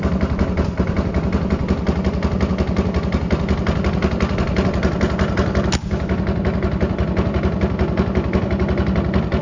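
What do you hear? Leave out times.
A small fishing boat's engine running steadily with a fast, even firing rhythm.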